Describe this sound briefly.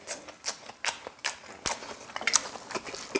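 Close-miked eating of a mouthful of cockle bibimbap (rice mixed with blood cockles and vegetables).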